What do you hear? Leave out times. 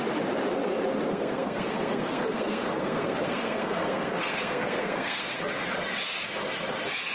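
Steam railmotor no. 93 and two steam locomotives passing close by, with the wheels clicking over the rail joints, over the steady rush of a weir.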